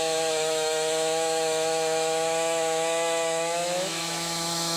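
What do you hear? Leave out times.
Gas two-stroke Stihl chainsaw running at full throttle, bucking an oak log.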